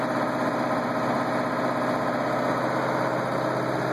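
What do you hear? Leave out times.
Cross-roll pipe straightening machine running with a steady, loud mechanical drone from its drive and hydraulics.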